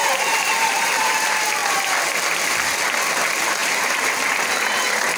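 Steady applause from many people clapping, with a voice heard over it in the first couple of seconds.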